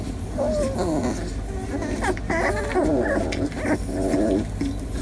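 One-month-old doodle puppy whimpering and whining: a run of short, thin cries that slide up and down in pitch.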